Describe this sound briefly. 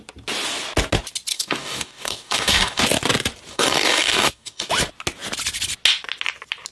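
Camera gear being handled and packed into a padded camera backpack.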